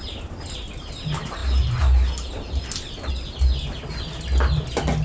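Birds chirping: many short, high, falling chirps in quick succession, with a few sharp clicks and low thumps underneath.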